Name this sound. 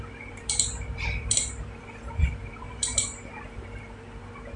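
mouse click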